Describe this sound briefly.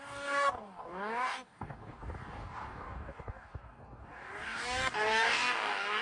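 Two-stroke snowmobile engines revving hard.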